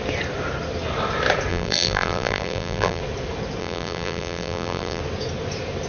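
Small plastic deli cup being handled in the hands: one sharp plastic click about one and a half seconds in, with a few faint ticks around it, over quiet room tone.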